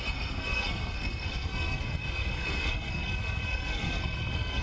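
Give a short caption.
Brammo Empulse R electric motorcycle at a steady highway cruise of about 60 mph in fourth gear: a steady high-pitched whine from the electric motor and drivetrain over a heavy wind rumble on the microphone.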